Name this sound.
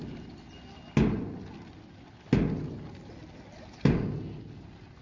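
drum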